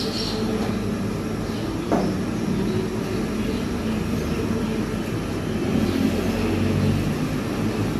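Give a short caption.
Steady low mechanical rumble.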